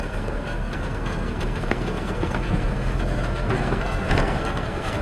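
Road noise inside a moving car's cabin: a steady low rumble of engine and tyres, with scattered knocks and rattles as the car jolts. The loudest knock comes about four seconds in.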